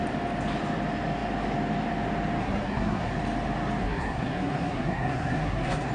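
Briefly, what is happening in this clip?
A steady mechanical whirring hum with one constant mid-pitched tone.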